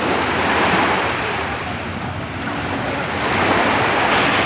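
Sea surf washing onto the shore, swelling twice, about a second in and again near the end.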